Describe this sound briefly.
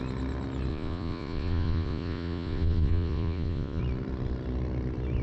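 An engine's steady low drone.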